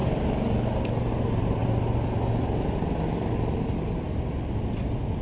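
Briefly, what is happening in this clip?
Small go-kart engine running as a kart laps the track.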